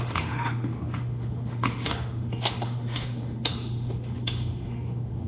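Scattered light clicks and crackles of food being handled by hand, about eight of them spread unevenly, over a steady low hum.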